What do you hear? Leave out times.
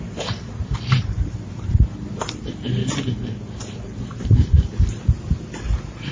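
Dog walk on a leash along a paved road: scattered light clicks and soft thumps of footsteps and of a hand-held phone being carried, over a faint steady low hum.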